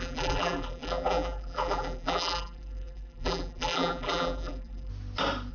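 Metal monoblock tap spanner clinking and knocking against the tap's fixings while the tap is tightened onto the basin: a dozen or so short, irregular clicks.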